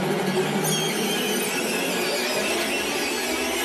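Loud dissonant orchestral film score, with high strings screeching and sliding in pitch over a low held tone that fades out after about a second and a half.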